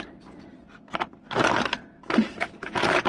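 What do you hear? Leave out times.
Crinkly packaging pouch rustling in several short bursts, with light clicks as small diamond-painting tools are dropped into it.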